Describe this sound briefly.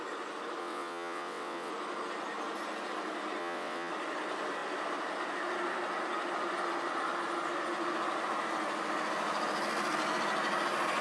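Long G-scale model freight train running past on track laid over a wooden deck: a steady rolling rumble of wheels on rails.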